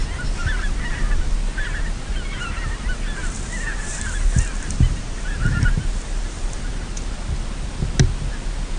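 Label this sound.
goose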